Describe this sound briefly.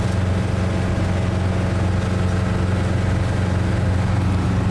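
Steady low drone of a vehicle's engine and road noise heard from inside the moving vehicle's cabin.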